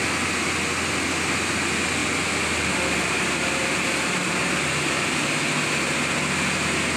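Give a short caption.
Diesel engine of an amphibious excavator running steadily under working load as its boom and bucket are moved.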